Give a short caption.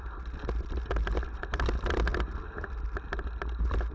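Mountain bike riding fast down a rough dirt singletrack, picked up by a handlebar-mounted camera.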